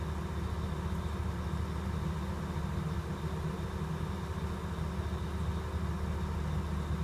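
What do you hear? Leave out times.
Steady low drone of heavy marine diesel machinery running continuously, with a constant hum at several pitches.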